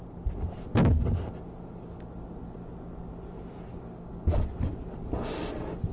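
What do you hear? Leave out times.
Handling noise as a preserved dissection specimen and the camera are moved about on a table.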